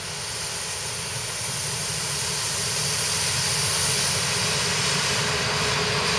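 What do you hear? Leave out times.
Long freight train descending a mountain grade behind two electric locomotives, its wagons rolling past on curved track with a steady rumble and rail noise.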